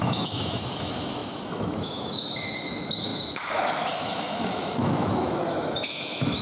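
Basketball game on a hardwood court: the ball bouncing with sharp thuds, and sneakers squeaking in short high chirps as players run, all echoing in a large gym hall.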